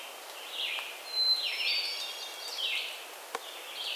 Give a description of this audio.
Hermit thrush evening songs. Zoom H2n with EQ and levels postprocessing.